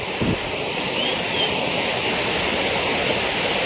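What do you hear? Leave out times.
Fast-flowing floodwater rushing in a steady, loud wash, with wind gusting on the microphone.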